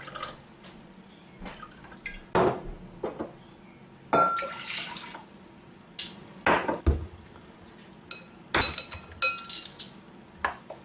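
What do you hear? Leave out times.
Jerky brine being made: a dark liquid glugs from a bottle into glass and plastic mixing bowls, with clinks and knocks as bottles, bowls and a spoon are handled and set down on the counter.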